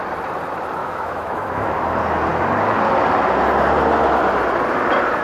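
Honda XRE 300's single-cylinder engine running at low speed on a climb, mixed with the diesel engine of a city bus just ahead. The sound swells about one and a half seconds in and eases again near the end.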